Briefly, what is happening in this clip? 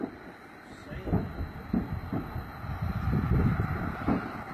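Fireworks display bursting far off.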